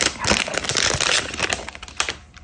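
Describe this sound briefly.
Clear plastic shrink-wrap crinkling and crackling as it is peeled off two plastic cases of lead refills, thinning out to a few light plastic clicks as the cases are handled.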